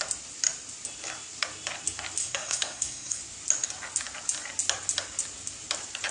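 Metal spoon clinking and scraping against a small glass bowl while stirring a thick yogurt and nut-paste mixture, in quick, uneven taps, several a second.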